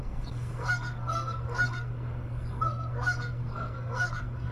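Birds giving a series of short, repeated calls, about two a second, over a steady low hum that starts about half a second in.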